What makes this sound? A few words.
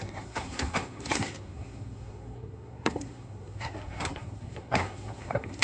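crab shells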